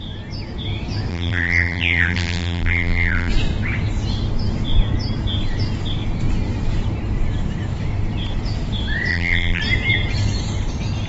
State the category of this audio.
Soundscapes > Nature